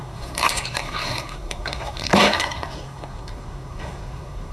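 A cat pawing inside a small cardboard box on a wooden tabletop: scrabbling, rustling scrapes about half a second in, then one sharp knock a little after two seconds, the loudest sound, over a steady low hum.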